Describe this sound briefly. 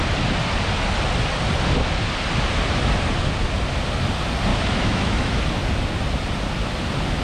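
Skógafoss waterfall's steady roar of falling water close to its plunge pool, with wind buffeting the microphone as a rough low rumble.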